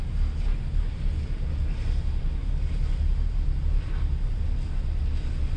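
Wind buffeting the microphone in a steady low rumble, over the noise of a ship under way on the water.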